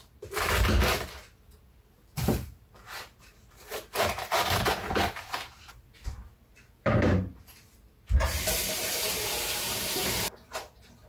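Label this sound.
water tap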